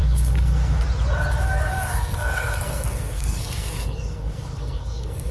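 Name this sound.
rooster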